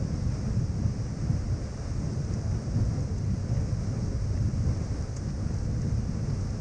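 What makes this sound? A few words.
waterfall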